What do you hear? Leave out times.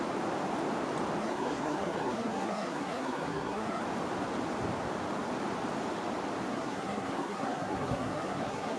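A steady rushing noise that stays even throughout.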